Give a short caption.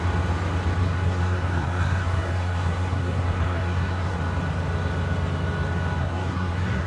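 Kubota ER448 four-row combine harvester running steadily.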